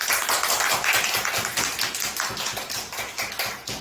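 Applause from a small group: many quick, irregular hand claps.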